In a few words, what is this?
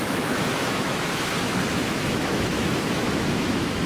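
ocean waves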